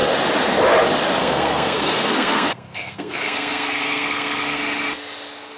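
High-pressure washer spraying water with a loud steady hiss. About two and a half seconds in the hiss cuts off abruptly and a steady machine hum follows, dropping lower about five seconds in.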